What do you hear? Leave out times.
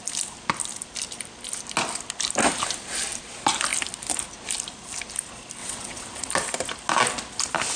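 A metal fork stirring curry-seasoned raw chicken pieces in a plastic container.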